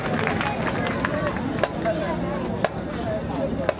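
Indistinct chatter of many spectators talking at once in a stadium's stands, with a couple of sharp clicks about two and three seconds in.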